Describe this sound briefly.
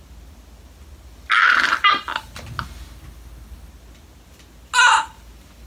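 A girl's excited wordless vocal outbursts.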